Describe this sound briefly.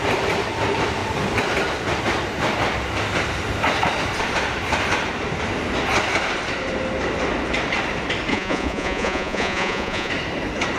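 JR East E129-series electric train pulling out and gathering speed.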